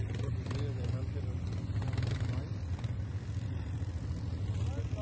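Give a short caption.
Quad bike (ATV) engine idling steadily as a continuous low hum, with indistinct voices over it.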